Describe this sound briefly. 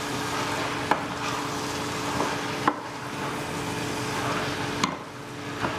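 Wooden spoon stirring spaghetti squash, chickpeas and spinach in a stainless steel sauté pan over a low sizzle, with about five light knocks of the spoon against the pan.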